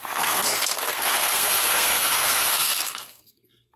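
Dry ziti poured from its cardboard box into a pot of boiling water: a loud clattering rush of hard pasta tubes lasting about three seconds, stopping suddenly.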